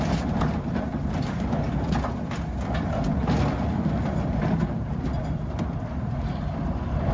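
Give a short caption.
Arrow Dynamics pipeline roller coaster prototype train running along its steel track with passengers aboard: a steady rumble of wheels with rattles and clatter throughout.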